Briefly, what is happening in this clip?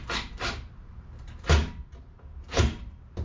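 Cordless drill-driver driving screws through perforated galvanized strap into a plywood wall in a series of short trigger bursts, about eight of them.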